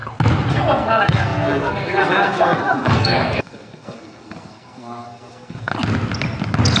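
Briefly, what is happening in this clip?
Basketballs bouncing on a hardwood gym floor, many sharp knocks at an uneven pace, with short high sneaker squeaks and indistinct voices ringing in the large gym.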